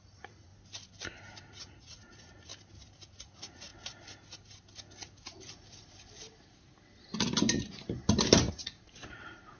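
Small hard brush scrubbing over a carved tooth model, a quick run of short scratchy strokes, several a second, sweeping carving shavings off its surfaces. About seven and a half seconds in comes a louder noisy burst lasting a second or so.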